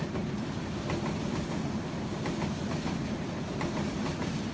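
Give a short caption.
A diesel locomotive of an intercity express running through on the next track.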